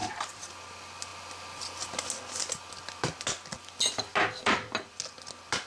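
A trading card being slid into a plastic sleeve and hard plastic card holder: irregular light clicks and scrapes of card and plastic, thickening in the second half.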